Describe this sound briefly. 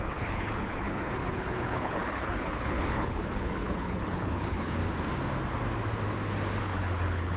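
High-performance car engines and exhausts on a city street, with traffic around them.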